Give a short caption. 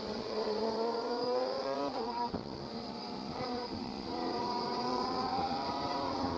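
Onboard sound of a Kawasaki ZX-6R's inline-four running at high revs: the pitch climbs slowly through a long pull.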